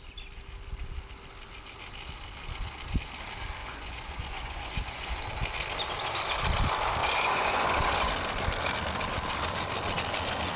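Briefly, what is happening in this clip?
Radio-controlled Swift Sixteen Tin Turtle model locomotive hauling five small wagons along garden railway track: a mechanical rumble of wheels on the rails with occasional knocks.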